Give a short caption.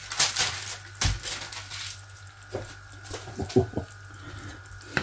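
Handling of a plastic microwave ready-meal tray on a ceramic plate.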